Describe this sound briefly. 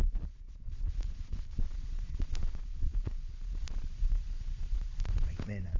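A steady, uneven low rumble with irregular thumps.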